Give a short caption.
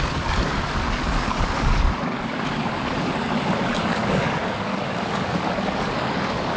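Creek water rushing and splashing through a gap opened in a beaver dam, a steady rush.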